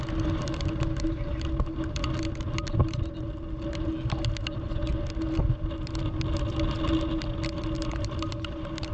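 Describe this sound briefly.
Boat engine running steadily, a drone at one even pitch under a rushing noise, with many small sharp crackles throughout.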